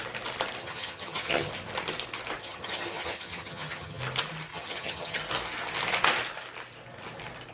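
Crinkling and rustling of a plastic cookie wrapper being pulled out of its cardboard box and opened by hand, loudest about two-thirds of the way through and dying down near the end.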